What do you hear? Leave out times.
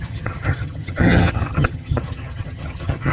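Puppies nursing and jostling at their mother dog, making faint scattered clicks and scuffles.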